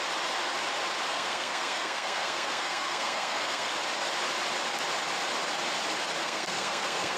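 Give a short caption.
Electric multiple-unit commuter train rolling along a station platform: a steady rushing noise of wheels on rails and running gear that grows gradually louder as the cars pass close by.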